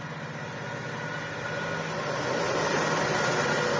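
Diesel freight locomotive approaching, its engine hum growing steadily louder.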